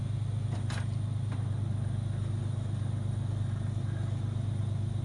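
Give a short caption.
Water-well drilling rig and its air compressor running: a steady low engine drone with a thin high whine above it. A few sharp knocks come through.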